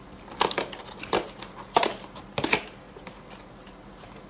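Packaging of a Pokémon trading card deck crinkling and tearing as it is pulled open by hand, in about four short bursts in the first three seconds.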